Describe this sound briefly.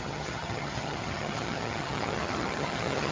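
Rushing mountain creek running over rocks and small cascades, growing steadily louder.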